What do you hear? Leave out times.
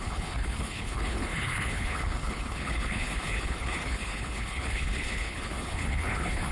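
Wind rumbling on the microphone and small waves lapping against an inflatable boat's hull.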